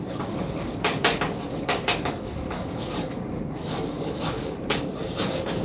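Chalk writing on a chalkboard: short taps and scratches of the chalk strokes, in small clusters with pauses between them.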